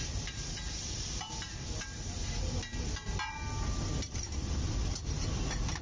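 Egg mixture sizzling and steaming on a hot flat iron griddle (tawa), a steady hiss, with scattered short clicks and scrapes of a metal spatula on the iron.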